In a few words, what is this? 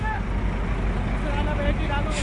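truck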